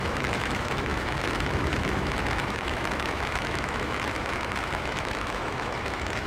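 Steady rain falling, an even hiss with many small drop ticks over a low rumble.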